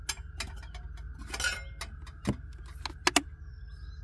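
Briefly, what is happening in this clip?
Clicks and knocks of a portable butane camping stove and a metal kettle being handled.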